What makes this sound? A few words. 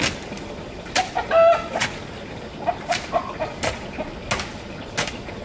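chicken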